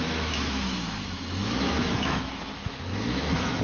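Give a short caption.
Daihatsu Hi-Jet mini truck's small engine driven off-road, revving up and falling back several times, with short bursts of rushing noise in between.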